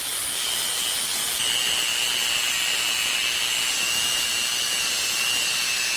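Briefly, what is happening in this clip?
Electric angle grinder grinding weld beads smooth on a metal motor-mount plate, its whine dipping in pitch each time it bears on the metal.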